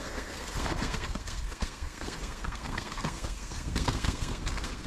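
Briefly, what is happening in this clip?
Wind rushing over an action camera's microphone as a YT mountain bike descends a dirt trail at speed, with tyre noise and a steady clatter of knocks and rattles from the bike over rough ground.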